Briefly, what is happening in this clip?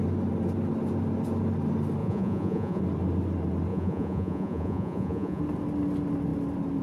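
Medium-size route bus running, heard from inside the passenger cabin: engine and drivetrain with road noise, its pitch rising several times as the bus pulls away and picks up speed.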